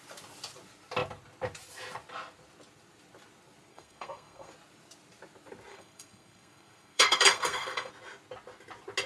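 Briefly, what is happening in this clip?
Cookware and utensils being handled at close range: irregular clinks, knocks and taps.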